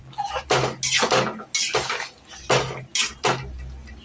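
A flat metal spatula scrapes and clinks against the side and bottom of a metal kadai, stirring a thick simmering curry, in a quick, uneven series of strokes that dies away after about three and a half seconds.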